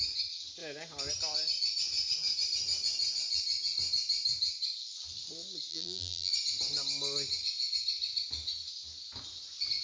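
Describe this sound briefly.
Recorded swiftlet calls played through tweeter speakers in a swiftlet house: a dense, continuous high chirping twitter.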